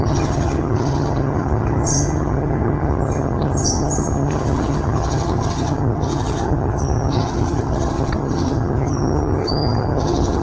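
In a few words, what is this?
bird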